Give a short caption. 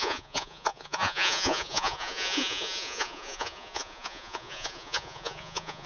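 Close-up eating of roasted chicken: biting and chewing the meat, with many short wet mouth clicks and smacks throughout.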